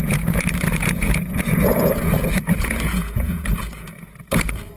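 Rumble and rattle of a mountain bike, a Specialized Epic, riding over a rough, rocky forest trail, heard through a camera mounted on the bike, with many small knocks and jolts from the bumps. It fades near the end, with one sharp knock just before it dies away.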